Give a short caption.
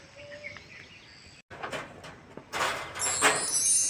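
Outdoor ambience.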